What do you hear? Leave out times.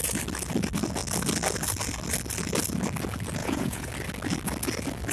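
Indian Railways express passenger coach running at speed, heard from its own open door or window. A steady rumble of wheels on track is broken by many irregular knocks and rattles, with wind rushing past the microphone.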